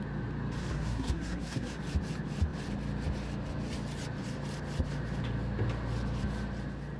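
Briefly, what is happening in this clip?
Coarse seasoning being dispensed onto raw beef ribs.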